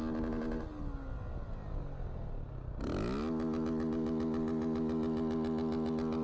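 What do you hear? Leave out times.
Honda CG 160 Titan's single-cylinder four-stroke engine running loud through an aftermarket tin straight-through exhaust with no baffle, at speed.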